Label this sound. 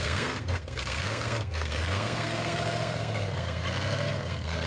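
truck engine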